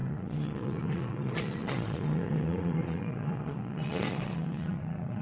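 Steady low mechanical hum, with a few brief clicks about one and a half, two and four seconds in.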